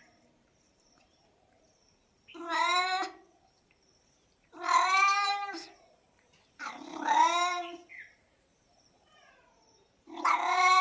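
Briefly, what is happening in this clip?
Tabby domestic cat meowing repeatedly.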